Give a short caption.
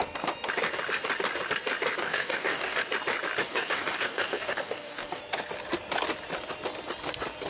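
Boston Dynamics four-legged robots walking: a rapid, irregular clatter of their feet over a steady mechanical whine from the hydraulically actuated legs. The mix changes from shot to shot.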